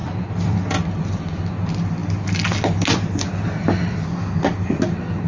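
Crinkling and sharp little clicks of a foil trading-card booster pack being handled and opened, the sharpest snap just after two and a half seconds in, over a steady low electrical hum.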